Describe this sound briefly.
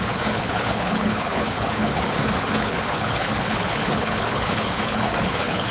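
Screen Machine (SMI) portable impact crusher running under load, crushing rock: a loud, steady, unbroken mechanical din.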